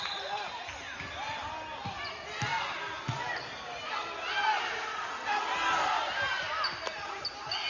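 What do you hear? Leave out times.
Basketball bouncing on a hardwood gym court, with a few short high squeaks and players and spectators shouting, echoing in a large hall.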